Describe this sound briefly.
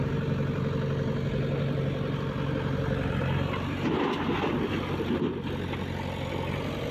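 Diesel engines of a JCB 3DX backhoe loader and a Swaraj tractor running steadily as the backhoe loads soil into a tractor trolley.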